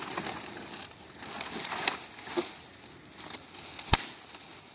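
Dry twigs and grass crackling and rustling as they are handled and moved aside, with one sharp knock about four seconds in.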